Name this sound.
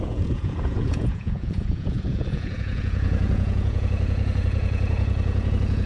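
motorcycle engine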